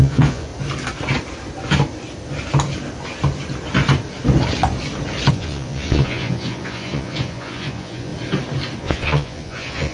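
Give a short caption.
A spoon stirring a thin mix of rice flour and cornstarch in cold milk inside a plastic bowl.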